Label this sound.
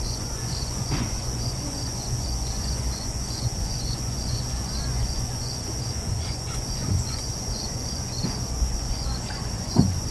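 insects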